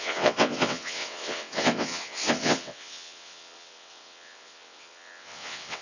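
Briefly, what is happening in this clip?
Hands rubbing and patting a wet masala marinade into whole skinned rabbits on a steel plate.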